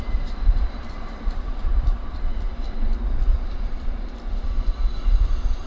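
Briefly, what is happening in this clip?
Subway train rolling along the track: a steady low rumble with faint high squealing tones from the wheels.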